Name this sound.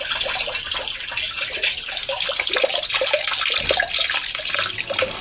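fountain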